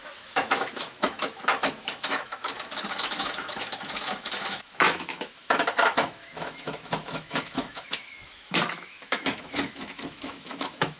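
Rapid ratchet clicking in quick runs with short pauses between, as bolts are being unscrewed by hand. The longest run comes first, then shorter runs about halfway through and near the end.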